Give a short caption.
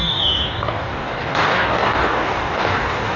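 Fireworks going off: sharp bangs of bursting shells, about four in all.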